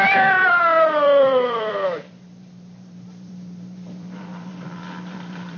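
A high-pitched voice crying out in one long wail that falls steadily in pitch and cuts off about two seconds in, leaving a steady low hum.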